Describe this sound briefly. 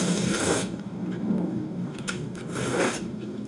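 A person slurping a mouthful of Shin Ramyun instant noodles off chopsticks.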